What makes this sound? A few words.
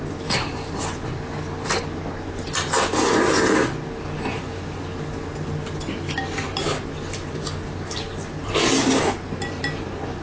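dishes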